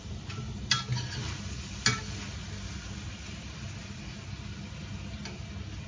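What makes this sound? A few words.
stir-frying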